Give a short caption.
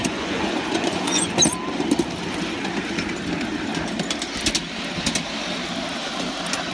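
Coal-fired 3½-inch gauge live-steam model locomotive running steadily on a raised track: the quick beat of its exhaust and running gear blended with the rattle of wheels and the riding truck on the rails, with scattered sharp clicks.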